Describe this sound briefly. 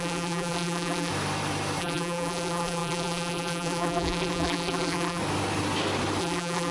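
Steady machine hum and whine from a powered CNC router.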